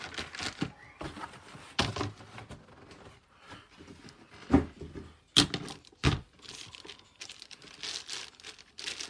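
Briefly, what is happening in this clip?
Plastic bag and cardboard packaging crinkling and rustling as a boxed RC truck is unpacked by hand.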